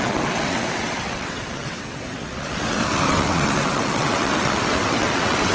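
Small sea waves washing up on a pebbly beach, a steady wash of surf that dips and then swells again about halfway through as a new wave comes in.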